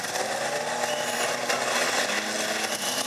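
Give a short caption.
Several banger race cars' engines revving and running hard together, their pitch rising and falling as they accelerate and lift off around the dirt track, with a few sharp knocks mixed in.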